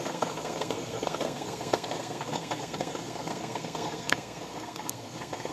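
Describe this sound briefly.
Water at a rolling boil in a stainless steel pot with unopened cans inside, bubbling steadily, the cans chattering and rattling against the pot. A few faint ticks break through the steady boil.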